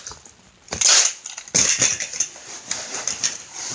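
A child's toy-fight play with small toy vehicles on a leather couch: a few short hissing, scuffing bursts and light clicks.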